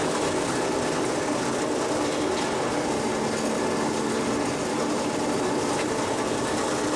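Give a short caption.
Plastic ball chain making machine and its injection moulding machine running steadily, making a continuous mechanical noise that does not let up.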